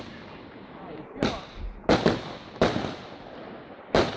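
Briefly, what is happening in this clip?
Fireworks display.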